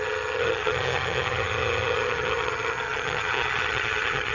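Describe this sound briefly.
A superbike's engine at racing revs, heard from an onboard camera over rushing wind noise.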